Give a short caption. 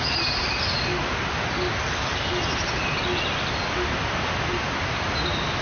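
Outdoor ambience of small songbirds chirping and trilling.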